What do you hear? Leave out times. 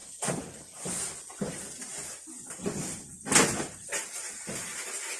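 Irregular knocks and bangs, as of hard objects being handled and struck, over a steady background hiss.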